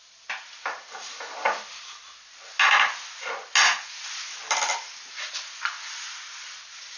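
Hard objects being handled: an irregular run of light knocks, clinks and rustles, with two louder knocks about three and four seconds in.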